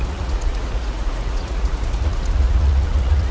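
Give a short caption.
Steady rain falling, a dense hiss speckled with individual drops.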